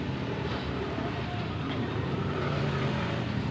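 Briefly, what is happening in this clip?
A vehicle engine running steadily close by, a low continuous rumble, with indistinct voices in the background.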